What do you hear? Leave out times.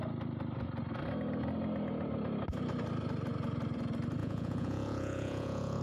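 Bajaj M80 engine running steadily at idle.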